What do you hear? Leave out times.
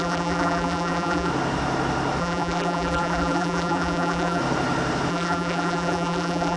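Steady drone of a Class 150 Sprinter diesel multiple unit's underfloor Cummins diesel engine, heard from inside the passenger saloon, with a steady high whine over a low throb.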